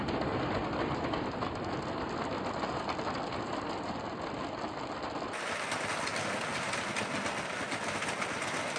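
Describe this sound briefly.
Hundreds of marbles, bouncy balls and gel beads clattering and rolling down wooden pegboard marble-run slopes.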